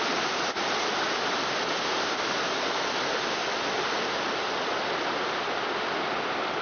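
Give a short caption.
Steady rushing of a river in flood, the swollen Black Fork River running high and fast.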